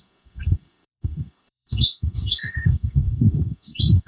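Small birds chirping in short, high, repeated calls, over irregular low thuds and rumbling on the microphone that are loudest about three seconds in.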